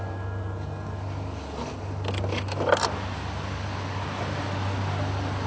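Car's rear door unlatching and swinging open, a quick run of clicks about two seconds in ending in a louder clack, over the steady low hum of the taxi's idling engine.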